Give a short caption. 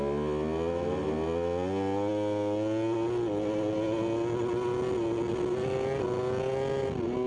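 Yamaha YZR-M1 MotoGP bike's crossplane inline-four engine at racing speed, heard from onboard.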